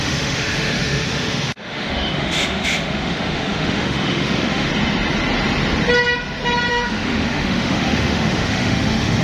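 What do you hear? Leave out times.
Road traffic passing close by, with a steady engine and tyre rumble. Vehicle horns honk through it.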